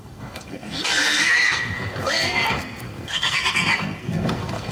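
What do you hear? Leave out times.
Pig squealing: three harsh screams.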